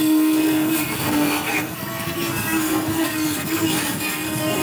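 4.5-inch angle grinder fitted with a metal-cutting disc running steadily as it cuts through a corrugated polycarbonate sheet. A steady motor whine sits over the rasp of the disc in the plastic.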